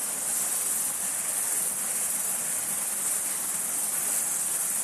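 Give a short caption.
Sikorsky S-61 helicopter's twin turboshaft engines and main rotor running steadily on the deck, loud and unchanging, with a strong high-pitched turbine hiss over the rush of the rotor.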